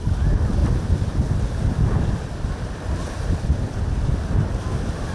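Wind buffeting the microphone over the wash of a choppy sea, with the cruiser's bow slamming through the waves and throwing spray.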